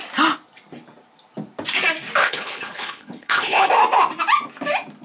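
Bathwater splashing in the tub in several bursts as a toddler plays in it, with the toddler laughing.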